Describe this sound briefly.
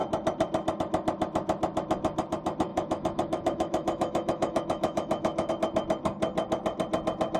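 Excavator-mounted hydraulic breaker hammering its chisel into rock with a rapid, even run of blows.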